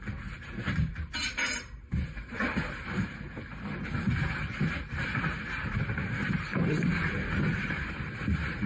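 Handling of a large cardboard box and its packing: irregular knocks and bumps, with a short loud scrape or rustle about one and a half seconds in and sharper knocks later.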